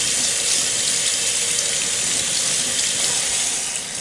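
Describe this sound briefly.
Kitchen faucet running steadily into a stainless-steel sink, the stream splashing over brass trumpet slides and parts as they are rinsed.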